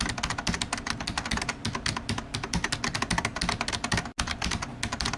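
Rapid keyboard typing: a dense run of irregular key clicks, many a second, with a brief break a little past halfway.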